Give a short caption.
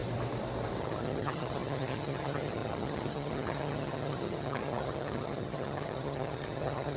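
Steady background hum of an airport terminal concourse, with a low drone and a faint wash of distant noise.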